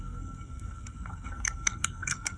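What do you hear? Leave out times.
Kitten suckling milk from a feeding-bottle teat: quiet, quick wet clicks and smacks that come in clusters. A faint steady high tone runs underneath.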